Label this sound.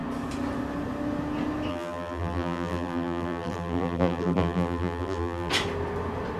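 electric train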